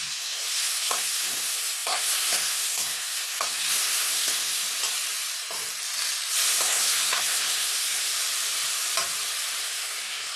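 Cauliflower and sausage sizzling in a hot pan as they are stir-fried, with a metal spoon scraping and clacking against the pan at irregular moments.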